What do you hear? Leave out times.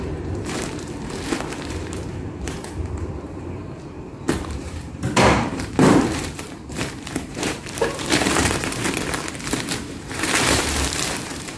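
Plastic packaging around a bolster pillow crinkling and rustling in irregular handfuls as it is pulled open by hand.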